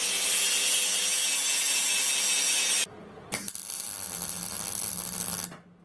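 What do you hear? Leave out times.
Two short crackling bursts of MIG welding tacking a steel caster bracket.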